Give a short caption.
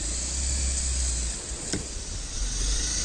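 Motorcycle riding slowly along a snowy, muddy lane, heard mostly as a steady low rumble of engine and wind on the microphone.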